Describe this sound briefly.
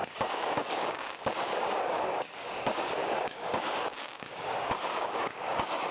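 Consumer aerial fireworks going off without pause: a steady hiss of launches and burning stars under many sharp pops and bangs from the bursts.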